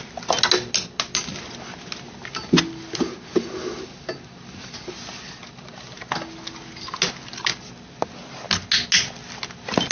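Irregular sharp clicks and light plastic taps in small clusters, from a clicker-training session with a dog pressing the button of a wireless doorbell transmitter.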